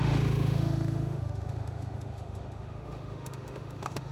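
A low, steady engine hum, louder and fuller in the first second and a half before settling back, with a couple of sharp clicks about four seconds in.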